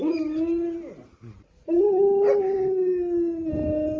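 Husky howling: a short howl, then after a brief pause a longer, steady howl.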